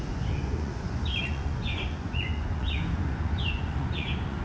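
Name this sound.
bird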